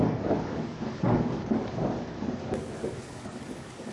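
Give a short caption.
Thunder with rain.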